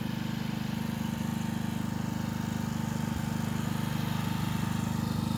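Portable generator's engine running steadily through its unmodified exhaust: a low, even drone with a fast regular pulse, growing slightly louder towards the end.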